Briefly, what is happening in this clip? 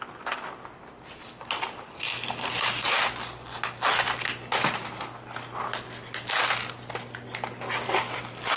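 Thin plastic blister packaging crinkling and its cardboard backing card tearing as a toy pack is pulled open by hand, in irregular bursts of crackling.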